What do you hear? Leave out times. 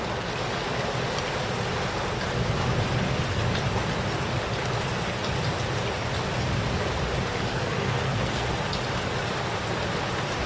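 Steady rain falling as an even hiss, with a few faint ticks of drops here and there.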